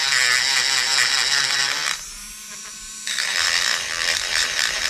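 Handheld rotary tool with a small wheel bit spinning against the plastic camera body, a high buzzing whine whose pitch wavers as the bit is pressed on and eased off. About two seconds in the whine drops away for about a second, then comes back.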